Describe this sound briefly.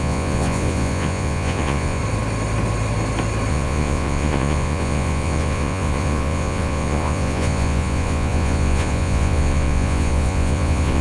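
Diesel railcar running steadily along the line, heard from the driver's cab: a constant engine hum over rolling wheel-and-rail noise.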